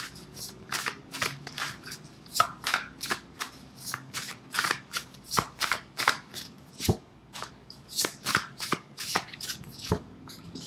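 A deck of tarot cards being shuffled by hand: a long run of quick, irregular card swishes and taps, two to four a second.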